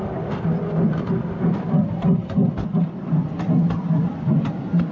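Ride-on Thomas the Tank Engine train rolling along its track directly over the camera, with a pulsing low rumble and repeated sharp clicks as its wheels cross the bolted rail joints.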